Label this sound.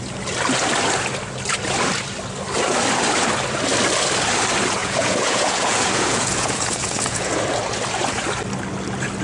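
lake waves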